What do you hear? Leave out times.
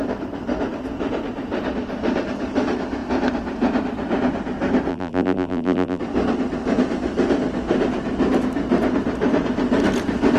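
Steam locomotive hauling a goods train approaches.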